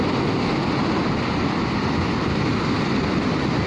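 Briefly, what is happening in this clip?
Ocean surf: waves breaking and washing up a sandy beach, a steady rushing that swells and eases with each wave.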